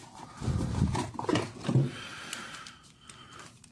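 A cardboard box and a trading-card pack being handled as the pack is pulled out and opened: rustling paper and cardboard, with several short sharp sounds in the first two seconds, then quieter rustling.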